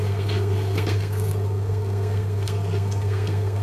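Long kitchen knife slicing through a raw salmon fillet on a plastic cutting board: a few faint soft taps and squishes over a steady low hum.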